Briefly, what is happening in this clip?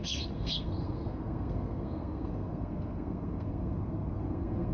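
Eurasian tree sparrows giving short, high chirps in scattered clusters, over a steady low background rumble.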